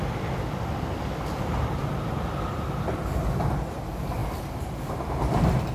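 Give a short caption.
Interior running noise of an MTR East Rail Line R-Train electric multiple unit travelling at speed: a steady low rumble of wheels on rail.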